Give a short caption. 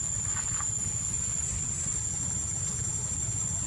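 Steady high-pitched insect chorus, a continuous shrill drone that never breaks, over a low steady rumble, with a few faint clicks.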